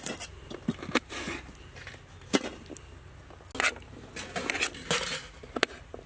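Kitchen knife chopping red onion on a steel plate: irregular, sharp taps of the blade hitting the metal, with short scrapes in between.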